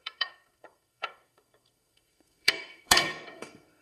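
A ball-peen hammer strikes a steel 18 mm socket used as a drift to drive needle bearings out of a motorcycle swing arm. First come a few light metallic clinks, then two sharp metal-on-metal blows about half a second apart near the end, each with a short ring.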